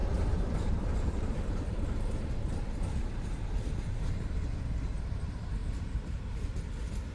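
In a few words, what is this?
diesel locomotive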